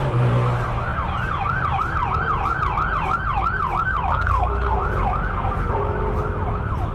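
Emergency vehicle siren in yelp mode, its pitch sweeping up and down rapidly at about two to three cycles a second, over a steady low street rumble; it starts about half a second in and weakens near the end.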